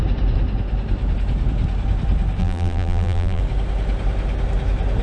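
Military vehicle engine running steadily, a deep, even sound with a constant hum over it.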